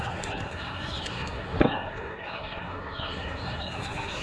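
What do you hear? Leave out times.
Outdoor yard ambience: a steady background hiss with small birds chirping intermittently, and a few sharp clicks or knocks.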